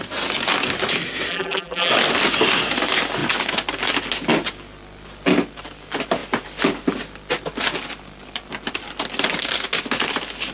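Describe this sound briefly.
Irregular light knocks, clicks and rustling of paper and movement in a small room, with no voices.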